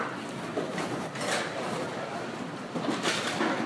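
Soft, irregular handling sounds of a raw stuffed turkey being folded and sewn shut with butcher's twine, with a few faint clicks.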